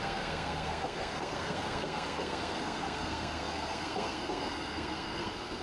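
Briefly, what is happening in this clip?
Northern Class 156 Super Sprinter diesel multiple unit pulling away and passing by: its underfloor Cummins diesel engine running and its wheels rolling on the rails.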